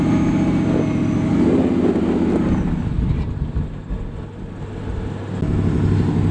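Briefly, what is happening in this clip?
Supercharged 5.2-litre Predator V8 of a Ford F-150 Raptor R running under load.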